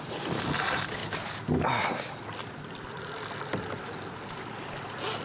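Fishing reel being cranked as a fish is hooked, its gears and handle ticking, with a sharp thump about one and a half seconds in.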